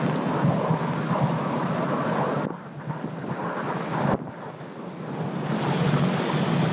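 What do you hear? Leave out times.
Wind rushing over the microphone of a camera mounted on the outside of a Land Rover LR3 as it drives and slides on snow-covered ice, with tyre and snow-spray noise mixed in. The rushing swells and drops several times, with short lulls.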